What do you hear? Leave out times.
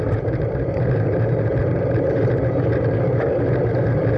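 Steady wind rumble and road noise on a bicycle-mounted camera's microphone as the bike rolls along paved streets, with a few small knocks.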